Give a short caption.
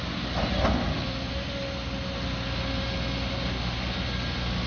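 Kobelco SK220 crawler excavator's diesel engine and hydraulics working steadily as it digs.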